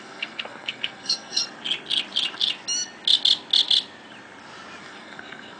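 A bird singing a series of short, sharp repeated notes, about four or five a second, that grow steadily louder and end abruptly about three and a half seconds in.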